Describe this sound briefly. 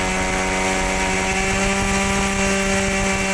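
Mitsubishi TL261 two-stroke brush cutter engine running.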